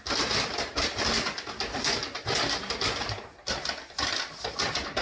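Brown paper grocery bag rustling and crinkling as it is handled, with many sharp crackles and a brief lull partway through.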